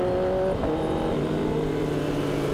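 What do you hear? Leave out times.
Kawasaki ZX-10R inline-four with an aftermarket exhaust, heard from the rider's seat.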